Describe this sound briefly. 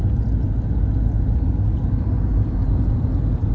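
Steady low road rumble and engine noise heard inside a moving passenger van.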